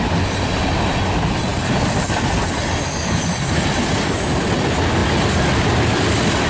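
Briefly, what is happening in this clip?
Covered hopper cars of a mixed freight train rolling past close by: a steady, loud rumble and clatter of steel wheels on the rails, with a thin high wheel squeal coming and going.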